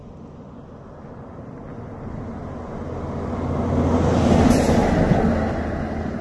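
A road vehicle passing by on the highway: tyre and engine noise builds up, peaks just past the middle, and fades away again.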